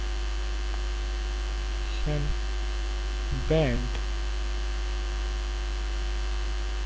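Steady low electrical mains hum. Two short murmured vocal sounds come about two and three and a half seconds in.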